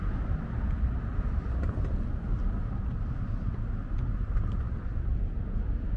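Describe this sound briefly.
Steady road-traffic noise from passing cars.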